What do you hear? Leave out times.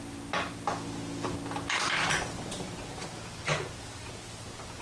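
Scattered light clicks and clinks of metal transmission parts and hand tools being handled on a workbench.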